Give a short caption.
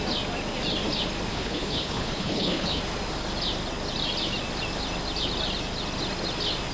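Open-air ambience.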